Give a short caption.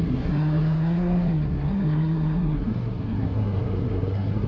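Side-by-side buggy's engine heard from the cab, revving up and easing off several times as it drives over a rough sandy trail.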